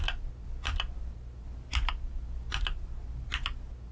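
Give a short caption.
A USB-C cable clicking into a mechanical keyboard.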